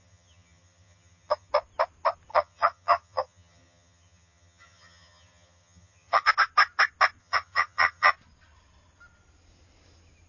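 Two runs of turkey yelps. About one and a half seconds in comes a run of about eight evenly spaced notes, and past the middle a louder, quicker run of about ten.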